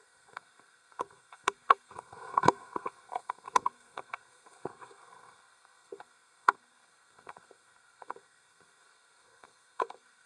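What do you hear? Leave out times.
Irregular clicks and knocks from a body-worn camera and gear jostling as the wearer walks over sand and through beach shrubs.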